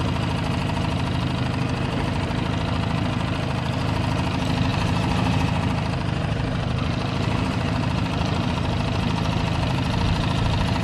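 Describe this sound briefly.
Small Honda four-stroke outboard motor running steadily at slow trolling speed.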